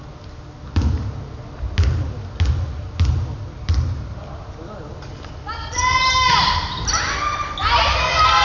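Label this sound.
basketball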